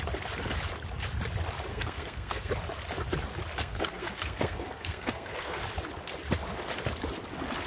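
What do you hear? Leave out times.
Water splashing and sloshing with a steady rumble of wind on the microphone.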